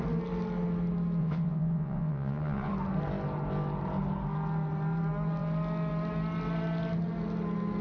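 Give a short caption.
Race car engine running hard, heard from inside the cockpit.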